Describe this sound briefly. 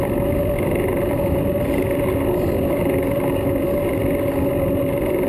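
Loud wind rush on the microphone of a bike-mounted action camera while riding, with a steady droning hum underneath that drifts slowly in pitch.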